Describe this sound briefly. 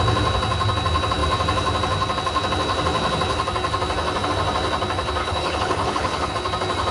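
Vevor MX-8x14 mini lathe running steadily with its spindle at about 690 rpm. Its brushed DC motor and drive give an even whine with a thin high tone over a low hum.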